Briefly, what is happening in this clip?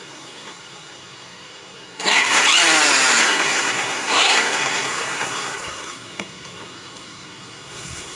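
DHK Zombie 8384 brushless motor and drivetrain spinning the wheels free in the air.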